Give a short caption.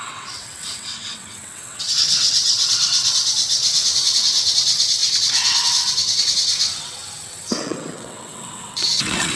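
Insect buzzing.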